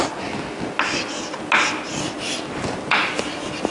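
Chalk drawing on a chalkboard: faint scratching of chalk strokes, with a few sharper taps as the chalk meets the board.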